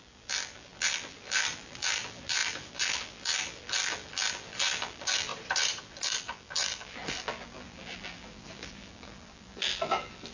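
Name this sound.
ratchet wrench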